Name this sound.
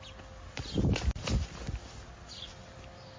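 bird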